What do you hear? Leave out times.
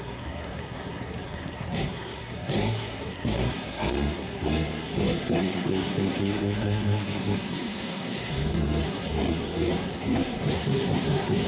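Volvo FH truck's diesel engine idling.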